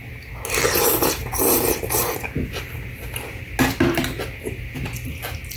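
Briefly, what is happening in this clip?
A person eating rice porridge with chicken and glass noodles from a metal pot with a spoon: close chewing, with three louder noisy slurps as spoonfuls are taken in and small clicks between.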